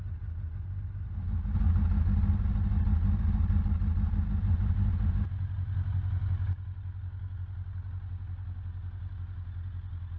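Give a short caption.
1992 Suzuki GSX-R750's inline-four engine idling through an aftermarket slip-on muffler.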